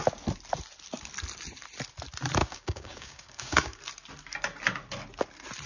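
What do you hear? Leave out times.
Crinkling and rustling of something being handled, with scattered clicks and crackles.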